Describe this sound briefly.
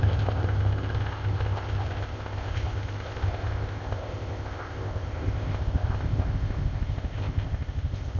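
A vehicle engine running.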